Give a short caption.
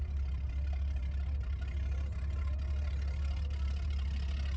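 Steady low engine drone of a slowly passing motorboat, with faint voices in the background.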